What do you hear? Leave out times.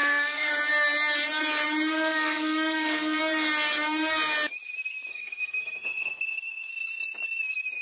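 A small right-angle disc sander whines as it scuffs the primed steel body of a 1954 VW Beetle.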